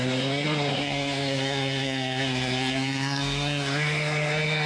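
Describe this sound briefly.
Two-stroke chainsaw running at high revs, bucking a felled maple trunk.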